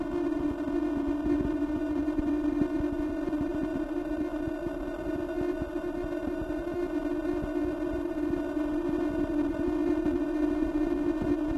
rising-tension-glitchy
Glitchy tension atmosphere.
scary, glitch, tension, unsettling, suspense, drama